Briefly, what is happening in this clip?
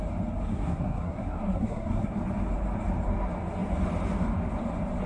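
LRT-1 light-rail train running, a steady low rumble with no break.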